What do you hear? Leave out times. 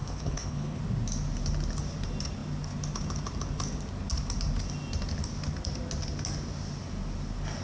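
Computer keyboard typing in quick bursts of keystrokes as a username and password are entered, over a steady low hum.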